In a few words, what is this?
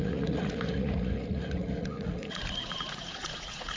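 trolling motor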